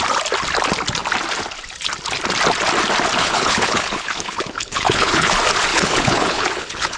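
Muddy water splashing and sloshing without a break as a hand swishes a toy truck back and forth through it to wash it clean.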